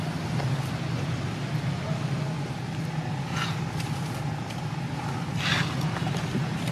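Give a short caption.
Steady outdoor background noise: a low hum under a hiss.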